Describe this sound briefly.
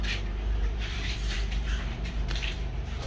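A steady low mechanical hum with a few faint, brief scrapes and clinks over it.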